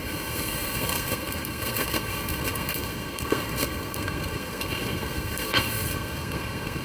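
Scattered light ticks and taps over a low background, then one sharp knock or crack about five and a half seconds in, much louder than the rest.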